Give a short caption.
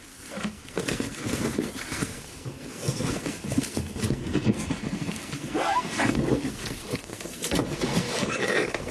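Cardboard shipping carton and its packing being handled: irregular rustling, scraping and knocking as a boxed appliance is dug out of the carton and lifted onto a table.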